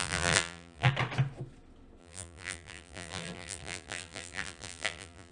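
A deck of oracle cards being shuffled by hand: two short rustles, then a run of quick, irregular card flicks and taps.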